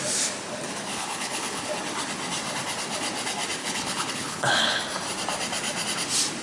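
Coloured pencil shading on paper: faint, quick back-and-forth strokes in an even rhythm. A single sharp tap comes about four seconds in.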